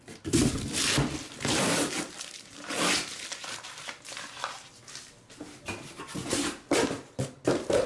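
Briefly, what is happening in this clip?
Sealed cardboard case being opened with a box cutter: packing tape slit and torn, cardboard flaps scraping, and shrink-wrapped card boxes crinkling as they are lifted out and set down, in irregular bursts of rustling and tearing.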